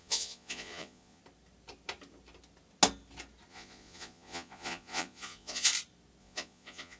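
Scattered small clicks and taps of hands and tools working screws out of a router's circuit board and metal case, with one sharper knock about two and a half seconds in.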